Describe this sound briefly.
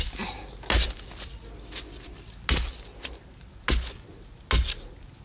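Wood being chopped with a bladed tool.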